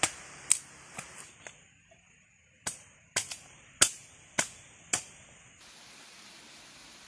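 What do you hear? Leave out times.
Machete chopping at wood, a dozen or so sharp knocks at uneven intervals.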